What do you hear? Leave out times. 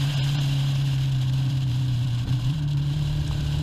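Motorcycle engine running at road speed, heard from the bike itself.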